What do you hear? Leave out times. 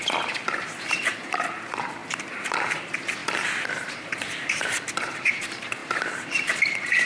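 Pickleball rally: paddles repeatedly popping a plastic ball in a long exchange of soft dinks at the net, with voices in the background.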